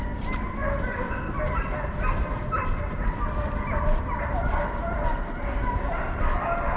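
A pack of hunting dogs barking and baying, several voices overlapping without a break, over a steady low rumble.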